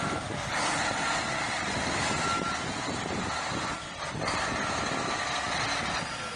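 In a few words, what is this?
semi truck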